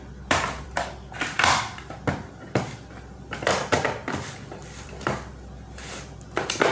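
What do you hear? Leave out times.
Plastic electrical enclosure being handled and fitted together on a desk: irregular clicks, knocks and scrapes of plastic parts, over a steady low hum.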